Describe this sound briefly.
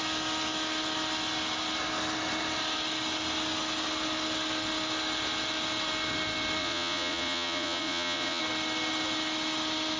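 Electric air blower inflating a water walking ball through a hose, running at a steady whine with a rushing hiss of air.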